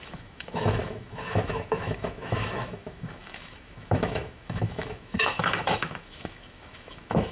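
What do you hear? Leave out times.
Wet hands working a sticky sourdough bread dough: irregular soft slaps and knocks with occasional clinks, in an uneven rhythm.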